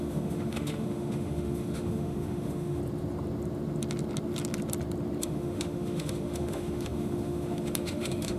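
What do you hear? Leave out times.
Cats crunching dry kibble from trays: scattered, irregular crisp crunches. A steady low hum sits underneath throughout.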